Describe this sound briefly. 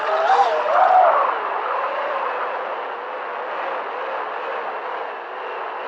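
FPV racing quadcopter's brushless motors and propellers whining, heard from the onboard camera.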